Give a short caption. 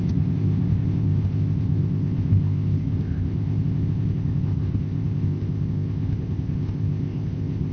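Steady low drone inside a jet airliner's cabin in flight: engine and airflow noise heard at a window seat.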